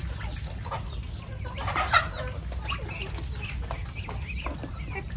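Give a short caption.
A mixed flock of chickens and Muscovy ducks calling.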